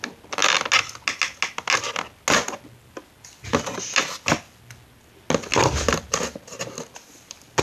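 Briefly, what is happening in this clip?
Doll box packaging being opened by hand: cardboard and plastic tearing and crinkling in repeated irregular bursts, with sharp crackles and clicks between short pauses.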